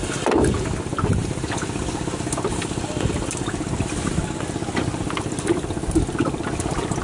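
Wet fishing net being hauled by hand into a wooden boat: water trickling off the mesh, with light scattered taps and patters of net and fish on the boat, over a steady low rumble. About half a second in, a short sharp sound falls quickly in pitch.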